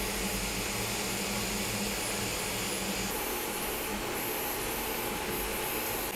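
Elegoo OrangeStorm Giga large-format FDM 3D printer running mid-print: a steady whir, with the stepper motors humming as the print head moves and their pitch changing about three seconds in. The steppers are loud, typical of a printer that, by the owner's judgement, lacks silent stepper drivers.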